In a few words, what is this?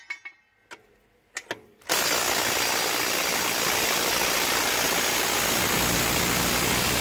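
impact wrench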